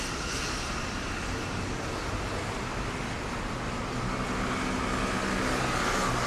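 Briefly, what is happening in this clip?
Steady city street traffic noise with a low rumble.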